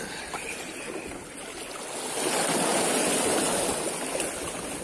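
A wave surging in and splashing against breakwater rocks, swelling to a peak about halfway through and then falling back, over the steady wash of choppy water.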